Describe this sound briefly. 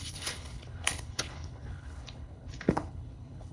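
Tape strips being peeled and torn off a large plastic toy egg, with crinkling and a few sharp clicks of hands handling the hollow plastic shell.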